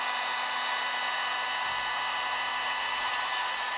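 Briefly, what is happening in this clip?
Cheap handheld electric heat gun blowing steadily with a fan whine, shrinking heat-shrink tubing over a crimped wire connector.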